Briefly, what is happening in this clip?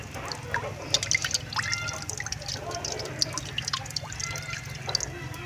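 A squeezed water balloon spurting a thin jet of water through a small hole, the water splashing and dripping into a plastic tub of water as many small, faint ticks.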